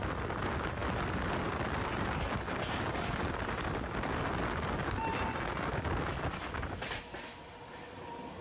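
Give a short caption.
Passenger train running at speed, heard from the coach doorway.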